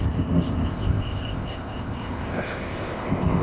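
Steady outdoor background rumble, like road traffic, with a faint quick high chirping repeated several times a second over it.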